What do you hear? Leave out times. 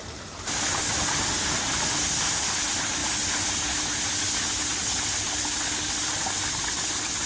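Waste water separation screen running: a steady wash of water and machine noise as the belt screen carries off carrot debris.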